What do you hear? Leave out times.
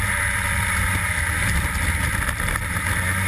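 Rotax two-stroke kart engine at racing speed, heard from on board the kart.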